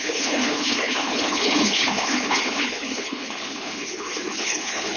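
Water pouring from an outlet into a koi pond, a steady splashing.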